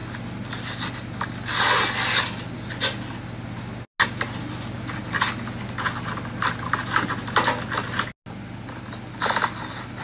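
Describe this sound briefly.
Clear plastic bags crinkling and tearing in irregular bursts as toy cars are unwrapped by hand, over a steady low hum.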